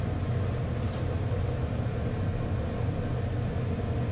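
A metal spoon stirring salt into a pot of boiling soup, with one light clink against the pot about half a second in, over a loud steady hum and rush.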